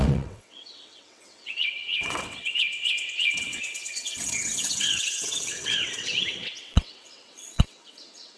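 Birds chirping and trilling. It opens with a short low whoosh, and three sharp clicks come about a second apart near the end. A fast run of clicks begins just before it ends.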